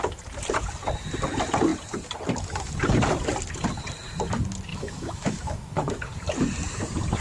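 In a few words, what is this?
fly reel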